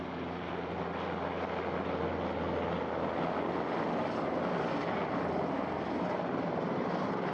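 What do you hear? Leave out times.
Jet airliner engines running: a steady jet roar over a low hum.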